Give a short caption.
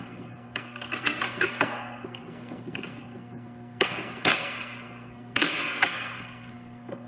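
Metal clicks, taps and clinks as a bolt and hand knob are fitted into the steel tube handlebar of an electric snowblower.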